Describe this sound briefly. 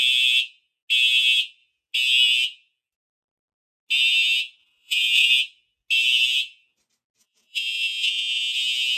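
Simplex 4903-series TrueAlert horn-strobes sounding together in a temporal-three pattern.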